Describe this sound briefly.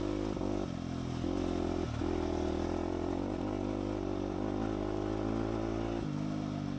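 2007 KTM 250 EXC-F's single-cylinder four-stroke engine running under load, its revs dropping briefly and climbing again many times as the throttle is rolled off and back on.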